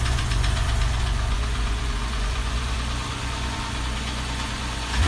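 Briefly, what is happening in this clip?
Porsche 996's flat-six engine idling.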